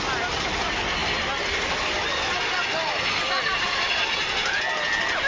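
Mine-train roller coaster running along its track, a steady heavy rumble with wind on the microphone, and riders' voices and drawn-out yells over it, more of them near the end.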